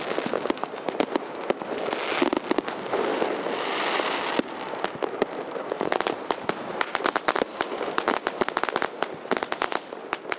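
Many fireworks going off at once: a dense, unbroken barrage of sharp bangs and crackles over a steady din. It cuts off abruptly near the end.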